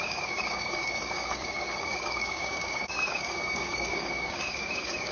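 Stovetop kettle whistling at the boil: one steady high whistle that wavers slightly in pitch. Under it, a thick red lentil stew bubbles as it simmers in the pot.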